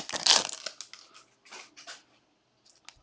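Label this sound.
card pack wrapper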